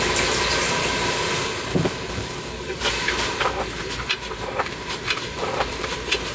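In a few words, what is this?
sizzling pot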